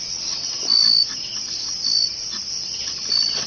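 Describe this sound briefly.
Night insects calling steadily.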